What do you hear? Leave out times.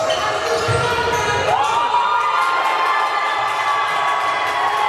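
Basketball game sound in a large echoing sports hall: the ball bouncing on the hardwood court again and again as players dribble, with players and coaches calling out over it.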